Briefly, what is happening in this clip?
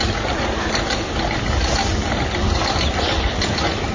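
Bicycle drivetrain clicking and rattling as the bike is pedalled up a climb, over a low rumble of wind and tyres.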